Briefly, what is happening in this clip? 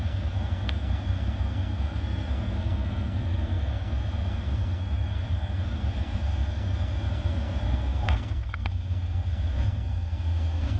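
Cessna 208B Grand Caravan's PT6A turboprop and propeller heard from the cockpit as a loud, steady low drone through the landing.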